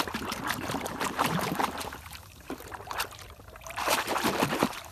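Pond water splashing and sloshing as a mud-caked toy truck is swished and scrubbed by hand under the surface. It comes in busy bursts, eases off in the middle and picks up again near the end.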